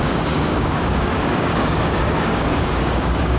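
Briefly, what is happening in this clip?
Steady city street noise: the low rumble of traffic and vehicles.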